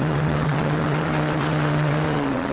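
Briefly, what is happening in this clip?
Radio-controlled SIG Senior model airplane's motor and propeller, heard from a camera on its wing.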